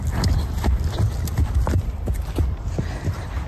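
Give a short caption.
A horse grazing right beside the microphone: irregular crisp snaps and crunches of grass being torn and chewed, over low thumps.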